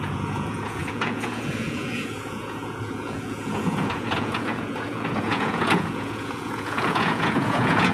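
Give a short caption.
The JCB 3DX backhoe loader's diesel engine runs steadily under hydraulic load while its rear bucket digs and scrapes through a heap of broken stone. Rocks crunch and clatter irregularly over the engine noise.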